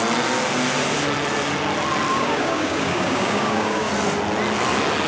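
Engines of several compact demolition derby cars running and revving together, a dense steady din with pitches that rise and fall.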